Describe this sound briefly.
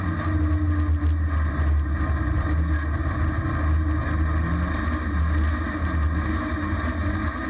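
ATV engine running while being ridden through snow, its pitch rising and falling again and again as the throttle is opened and eased, over a heavy low rumble.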